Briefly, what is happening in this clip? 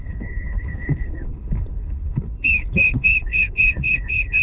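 High whistled notes: two long, nearly steady whistles.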